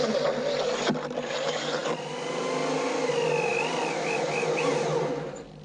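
Power drill running under load as it bores a hole up through the bottom of a boat's hull, steady for about six seconds and then stopping.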